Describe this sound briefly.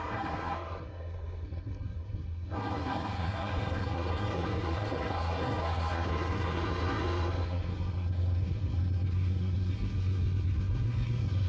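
CSX freight locomotive sounding its multi-note air horn for a grade crossing: a short blast.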